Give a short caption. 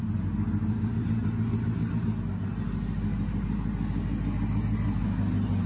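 Chevrolet Silverado pickup's engine running steadily, heard from behind at the exhaust tip: a deep, even drone.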